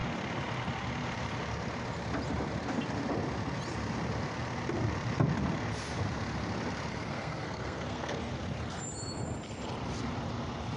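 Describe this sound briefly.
Automated side-loader garbage truck running, its diesel engine and hydraulic arm working as carts are lifted and dumped into the hopper, with a few sharp knocks.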